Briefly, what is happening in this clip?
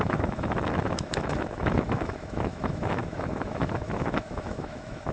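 Wind buffeting the microphone of a bike-mounted camera on a road bike at race pace, with tyre and road noise.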